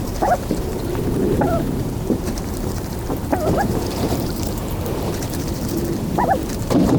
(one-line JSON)
{"title": "The Ducks, Reading, UK - Honey and Pretzel and me doing the chores", "date": "2016-06-22 17:15:00", "description": "This is the sound of my two remaining naughty ducks, Honey and Pretzel. Sadly Bonbon is no longer with us. But as you can hear, the other two make up for it with extra quacking. Every day I give them clean water (which they destroy instantly) and some food pellets (which they sometimes eat, but sometimes they forget because they are too busy eating insects instead). I also periodically empty out their paddling pool, scrub all the poo and algae off it, and refresh it with clean water (which they destroy instantly... do you sense a theme?) They quack almost constantly and I love the sound. They have a very noisy, alarmed sort of sound which they direct at us and which you can hear here, but then also they have this little chuntering duck banter which they seem to do just between themselves. They are very rarely silent, even when they are just resting in the long grass they are muttering to each other in duck.", "latitude": "51.44", "longitude": "-0.97", "altitude": "55", "timezone": "Europe/London"}